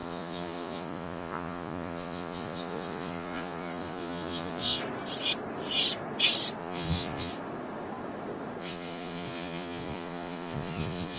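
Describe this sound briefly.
Paintbrush scrubbing back and forth on a painting laid flat on the floor: runs of quick, short strokes with pauses between.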